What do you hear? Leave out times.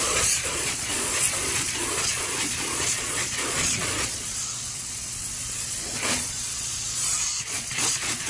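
Spray foam gun hissing steadily as two-pound closed-cell spray foam is sprayed into the floor bays. The hiss swells and eases as the passes go, with a few brief sharp knocks over a low steady hum.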